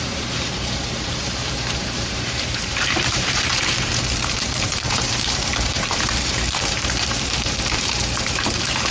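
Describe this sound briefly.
Tilapia fillets frying in butter in a nonstick skillet, sizzling steadily.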